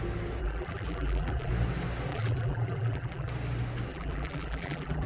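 Typing on a Royal Kludge RK100 mechanical keyboard: scattered quick key clicks over a loud low droning rumble, like an engine running.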